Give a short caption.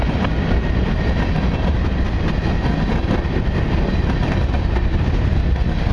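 Freight train cars, covered hoppers and tank cars, rolling past close by: a steady rumble of steel wheels on the rails.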